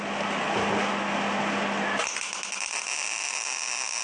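MIG welder arc striking about halfway through: a few sharp pops, then a steady hiss as bolts are welded onto steel. Before the arc lights there is only a steady low hum.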